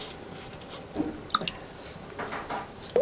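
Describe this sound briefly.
A toothbrush scrubbing a wet hedgehog's quills in shallow sink water.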